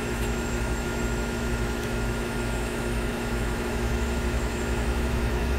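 A steady background hum over a faint hiss, with no distinct events. A low rumble underneath grows louder near the end.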